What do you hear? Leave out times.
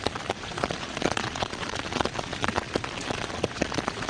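Steady rain falling on an umbrella overhead: a dense spatter of close drop hits over a wider hiss of rain on the surroundings.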